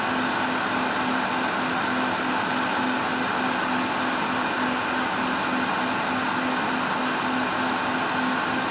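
Industrial factory machine running steadily: a constant mechanical hiss and whir with a low hum that pulses at an even rhythm.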